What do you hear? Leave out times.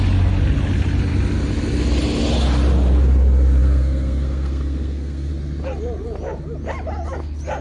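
Footsteps and rustling through dry reed stalks over a steady low rumble.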